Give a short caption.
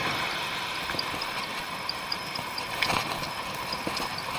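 Bicycle rolling along an asphalt road: steady tyre and road noise with light rattling and ticking.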